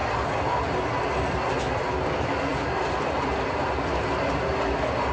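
Steady, loud rumbling ambience of a busy shopping-mall atrium, with indistinct crowd chatter mixed in.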